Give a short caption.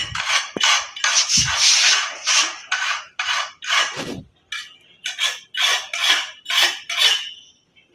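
Irregular scraping and rubbing strokes of hard material against hard material, with occasional dull knocks.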